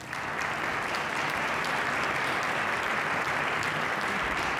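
Audience applauding steadily, starting right away and holding through.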